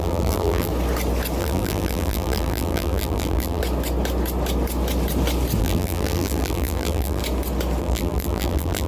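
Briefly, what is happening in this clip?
Fishing trawler's engine running steadily with a deep hum.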